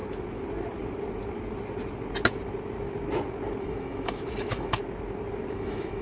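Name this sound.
keyboard parts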